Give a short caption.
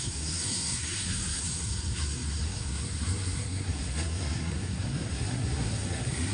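Double-stack intermodal freight cars rolling past: a steady rumble of steel wheels on rail.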